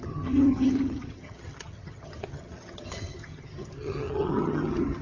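Gyr heifers mooing: two low calls, one about half a second in and a longer one near the end, the first the louder.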